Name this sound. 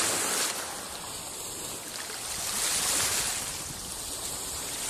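sea waves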